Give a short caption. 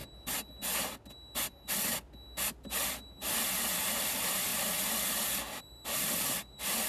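A DeWalt 20V cordless right-angle drill drives a 3.5-inch hole saw through the plastic front wall of a truck's center console.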